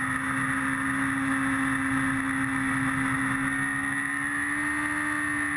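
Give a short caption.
Motorcycle engine held at high revs, heard from an onboard camera. Its note steps down and climbs back several times as the bike is ridden through corners.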